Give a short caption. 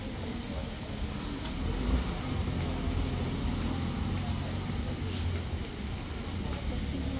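Street ambience of a car's engine running low as it edges through a crowded pedestrian street.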